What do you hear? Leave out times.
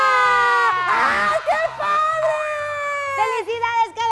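Excited high-pitched screaming of surprise.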